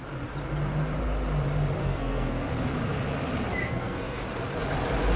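Steady rumbling noise of a running engine or passing vehicle, growing a little louder near the end.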